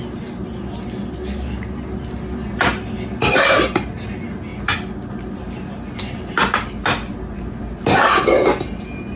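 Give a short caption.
Metal serving spoon and spatula scraping and knocking against a metal saucepan and a metal baking pan while a meat mixture is scooped and spread.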